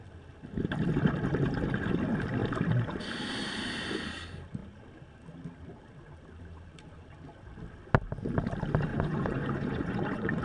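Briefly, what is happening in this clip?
A diver breathing through a scuba regulator underwater: about four breaths, each a long rush of bubbling, hissing noise.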